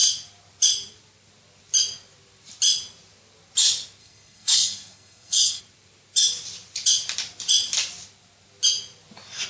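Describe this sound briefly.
Recorded Siberian Husky puppy squeals played through a smartphone speaker.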